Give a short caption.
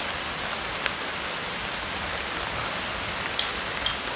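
Steady medium tropical rain falling on a roof of dried leaves, with a few louder single drops ticking here and there.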